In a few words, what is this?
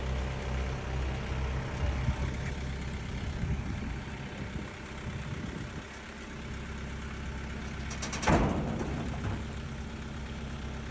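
truck engine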